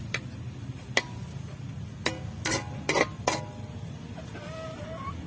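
A metal spatula clanking against a steel wok while stir-frying pork pieces over a wood fire: about six sharp, ringing metallic knocks, most of them bunched in the middle, over a low background. A short, faint animal call follows near the end.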